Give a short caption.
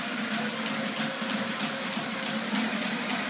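Homemade magnet-driven ornithopter mechanism running.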